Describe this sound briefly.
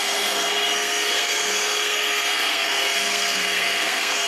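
Electric meat grinder running as food is pressed down its feed tube with a plunger.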